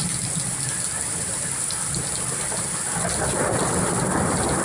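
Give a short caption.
Heavy rain pouring steadily, with thunder.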